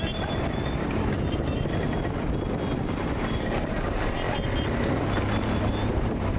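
Steady rumble of a vehicle running along the road, with road and wind noise and no clear changes in pace.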